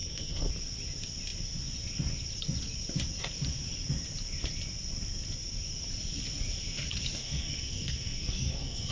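Steady high-pitched drone of insects such as crickets, with faint scattered clicks and knocks.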